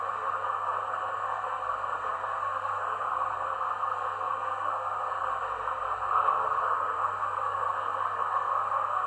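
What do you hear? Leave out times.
Sound-equipped model diesel locomotive's engine sound starting up.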